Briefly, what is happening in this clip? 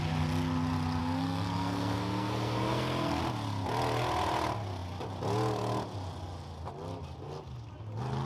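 Modified pickup truck's engine revving hard and repeatedly, its pitch climbing and dropping back several times as the driver opens the throttle and lets off while racing over a rough dirt course.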